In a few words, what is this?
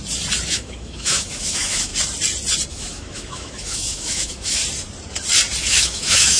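snow crunching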